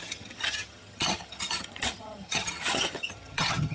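Metal hand digging tools striking and scraping stony earth and gravel, with clinking hits about every half second.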